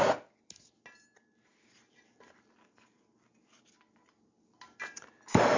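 Handheld gas torch flame hissing loudly, cutting off shortly after the start and lighting again near the end, as it melts the frayed ends of nylon scuba webbing to seal them. Faint clicks of handling in between.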